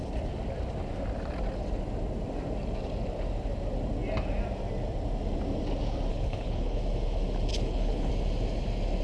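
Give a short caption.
Steady wind rumble on the microphone of a camera out on an open-air ice rink, with distant voices of players and spectators and occasional faint knocks from the play far down the ice.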